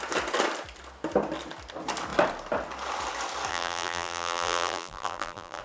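Plastic bag of frozen corn crinkling as it is snipped open with scissors, then frozen corn kernels pouring out of the bag into the broth in a slow cooker, a steady rush for about two seconds past the middle.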